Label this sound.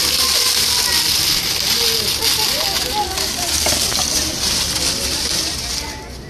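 campfire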